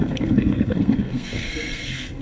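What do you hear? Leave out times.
Scuba diver breathing through a regulator underwater.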